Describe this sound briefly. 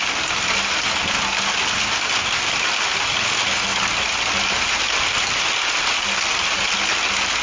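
Steady rain, an even hiss with a dense patter of small drops on the deck and leaves.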